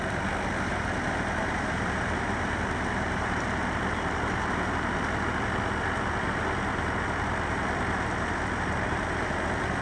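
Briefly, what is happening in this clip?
A tractor's diesel engine runs steadily, driving a paddy thresher, under the thresher's continuous whirring and rushing as straw is blown out.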